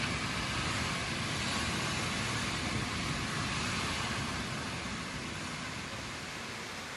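A steady rushing noise with a deep rumble underneath, fading gradually over several seconds.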